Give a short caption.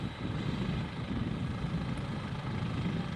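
Airship's propeller engines running steadily, a continuous droning hum, with gusty wind rumbling on the microphone.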